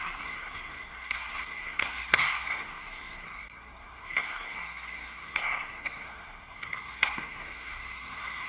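Ice hockey skates scraping and carving on the rink ice in a steady hiss, broken by several sharp clacks of sticks and puck, the loudest about two and a half seconds in and again toward the end.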